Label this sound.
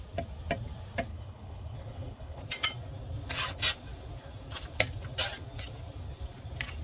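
whisk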